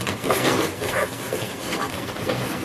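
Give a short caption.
Newborn golden retriever puppies suckling from their mother: a steady run of small wet smacks and rustles, with brief high squeaks and whimpers now and then.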